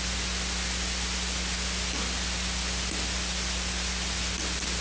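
Steady background hiss with a faint low electrical hum, broken by a few faint short clicks about three seconds in and again near the end.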